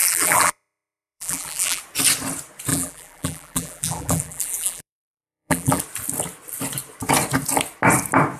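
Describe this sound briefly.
Tomatoes, shallots and chilies sizzling as they fry in oil in a wok.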